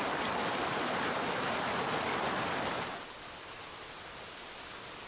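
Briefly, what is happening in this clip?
Shallow rocky stream rushing over stones, loud and steady.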